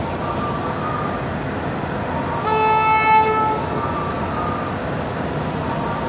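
Diesel shunting locomotive sounding its horn: one blast of about a second, nearly two and a half seconds in, over steady background noise.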